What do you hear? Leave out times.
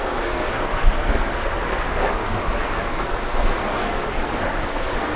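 Steady rushing of a river's flowing water, with a few light knocks.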